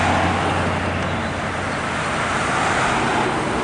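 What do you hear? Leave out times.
Classic cars driving past in road traffic.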